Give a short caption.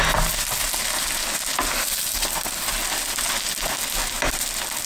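Egg omelette sizzling in oil in a nonstick frying pan, just flipped.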